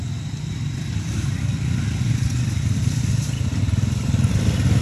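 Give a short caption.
Several small motorbikes ride in, their engines running at low speed and growing steadily louder as they approach.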